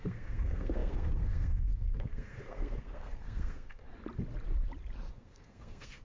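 Small wooden boat being paddled with a single paddle: splashes of the paddle in the water and a few short knocks of wood on wood. A loud low rumble of wind on the microphone comes from about a half to two and a half seconds in.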